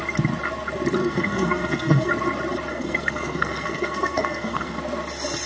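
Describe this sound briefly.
A scuba diver breathing through a regulator underwater.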